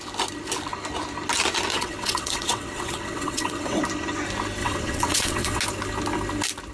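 Cooked crab being broken apart by hand: shell cracking and snapping, with a burst of crackling about one and a half to two seconds in and single sharp cracks later on, over a soft wet tearing.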